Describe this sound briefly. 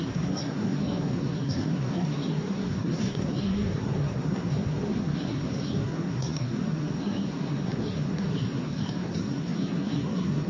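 A puppy chewing on a dandelion in grass, over faint outdoor background with irregular high chirps of small birds.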